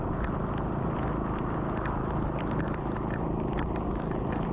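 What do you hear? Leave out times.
Steady rumble of wind and tyre noise from riding along a rain-soaked highway, with many short ticks scattered through it, as from raindrops striking the camera.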